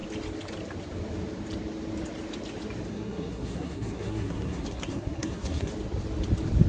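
Hands being washed over a bucket: wet, soapy hands squishing and rubbing together, with water dripping. A steady low hum runs underneath.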